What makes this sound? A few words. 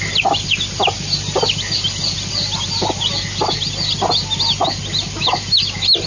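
chicken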